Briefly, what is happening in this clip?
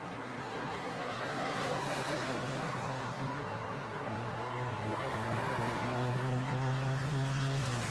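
City intersection traffic.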